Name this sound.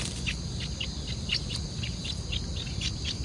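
bird chicks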